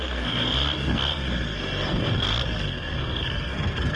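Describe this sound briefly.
Daihatsu Fourtrak engine running through a new flexible exhaust pipe that exits just ahead of the rear wheel. It idles steadily and is revved up and back down several times.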